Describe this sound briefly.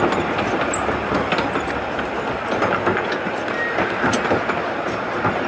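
Fairbourne Railway's 12¼-inch-gauge miniature train running along the line, heard from inside a coach: a steady rumble and rattle, with the wheels clicking over the rail joints.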